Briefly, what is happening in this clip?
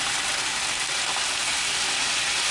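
Flounder fillets frying in oil in a nonstick pan.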